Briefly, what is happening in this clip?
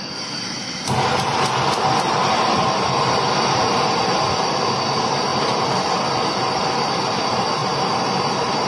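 Gas hob burners running with a steady hiss.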